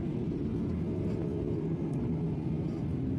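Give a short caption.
Steady low drone of an engine running, even in level throughout.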